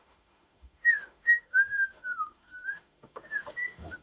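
A person whistling a short run of notes, starting about a second in, the pitch stepping down and then back up.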